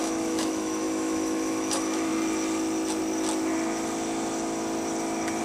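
Benchtop mini wood lathe running at a steady speed: an even motor hum with a constant pitch, with a few faint ticks.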